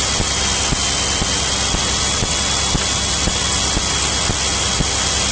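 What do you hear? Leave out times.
Steady engine and airflow noise of a Cirrus SR20 single-engine light aircraft in formation flight, heard as an even rushing hiss. A faint high whine runs through it.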